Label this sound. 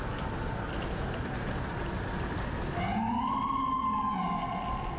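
siren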